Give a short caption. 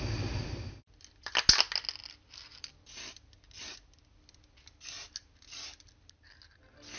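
Small rotary tool with a wire brush wheel running steadily against a copper tab, a motor hum with a faint high whine.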